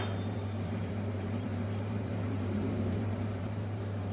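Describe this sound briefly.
A steady low hum.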